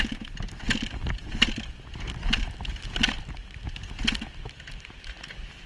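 Dirt bike picking its way along a forest trail, with the engine coming on in short bursts roughly every three-quarters of a second. The bursts stop about four seconds in, leaving a quieter rumble.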